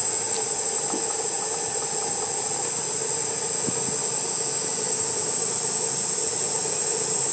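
Steady chorus of forest insects: an even high-pitched buzz or trill that never lets up, over a lower steady drone.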